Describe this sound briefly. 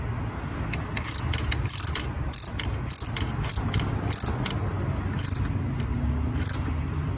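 Ratchet wrench clicking as it tightens the throttle body mounting bolts, in two main spells of quick clicks with scattered single clicks between and after, over a steady low hum.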